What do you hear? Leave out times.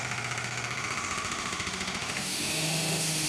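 Walk-behind concrete saw running.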